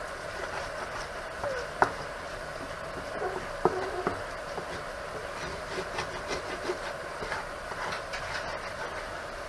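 Wooden spoon stirring and turning fried rice in a non-stick frying pan over a steady frying sizzle, with a few sharp knocks of the spoon against the pan.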